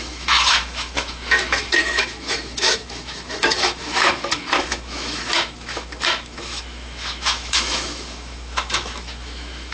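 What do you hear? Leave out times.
Handling noise as the cover is fitted back onto a small rotisserie motor housing: irregular clicks, scrapes and light knocks.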